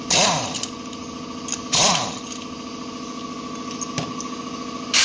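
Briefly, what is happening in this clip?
Impact wrench firing in short bursts, about fifteen of them at irregular intervals, loosening the clutch-side bolts on a Honda Wave S110 engine. A steady motor hum runs underneath.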